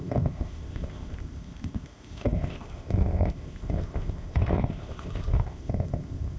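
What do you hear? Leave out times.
Kayak paddling on calm sea: irregular splashes and water lapping against the hull, with wind rumbling on the deck-mounted microphone.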